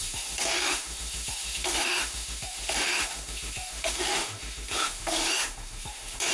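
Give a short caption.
A cauliflower steak sizzling in a frying pan while it is basted with a metal spoon, the spoon clinking and scraping against the pan over and over.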